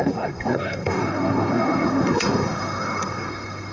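A film clapperboard snapped shut once: a single sharp clack about two and a half seconds in, after a brief spoken call near the start.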